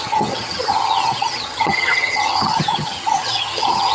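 Wild birds calling in the bush: short repeated calls, a brief trill and several small rising and falling chirps, over a steady high insect buzz.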